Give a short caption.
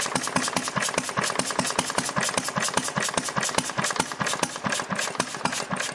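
Briggs & Stratton single-cylinder engine with a clear acrylic head, running slowly with an even, rapid firing beat while its air-fuel mixture is adjusted.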